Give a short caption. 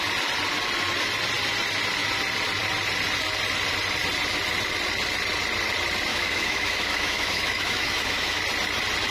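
Band sawmill machinery running steadily, with a constant high whine over a noisy rush.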